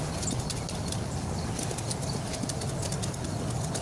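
Dry leaf litter and mulch crackling under hands working a garden bed, a scattering of light, irregular clicks over a faint steady low hum.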